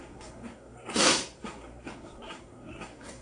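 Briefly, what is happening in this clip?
A man slurping kalguksu, knife-cut wheat noodles in broth, in several short loud slurps with quieter chewing between.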